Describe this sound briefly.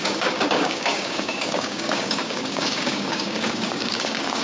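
Loose fill soil and stones pouring off a dump truck bed onto a pile during unloading: a steady dense crackle with frequent sharp clicks of stones striking.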